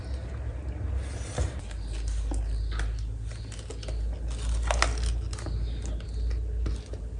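Soft scraping and clicking of a silicone spatula working thick whipped ice cream mixture, spreading it in a metal loaf pan and scraping it out of a glass bowl, with a sharper click about five seconds in. A low steady hum runs underneath.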